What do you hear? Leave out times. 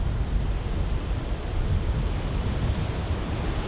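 Steady rushing noise of sea surf breaking against rocky cliffs, mixed with wind buffeting the microphone.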